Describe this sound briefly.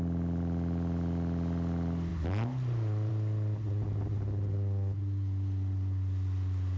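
Mazda MX-5's four-cylinder engine running loud through an exhaust with the baffle removed, heard right at the tailpipe while driving at steady revs.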